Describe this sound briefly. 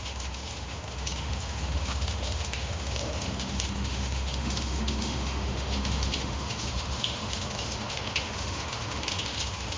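Steady rain falling, a constant hiss thick with small pattering drips, over a steady low rumble.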